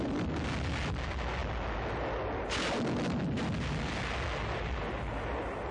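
Live 7.2-inch T-37 demolition rockets exploding in quick succession: a cluster of sharp blasts at the start and another about two and a half seconds in, with continuous rumble between.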